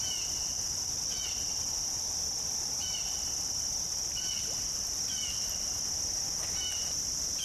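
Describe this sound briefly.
Steady, high-pitched insect chorus.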